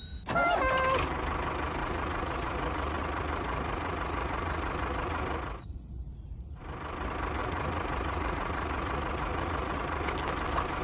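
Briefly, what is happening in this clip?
Tractor engine running steadily as the model tractor drives through mud.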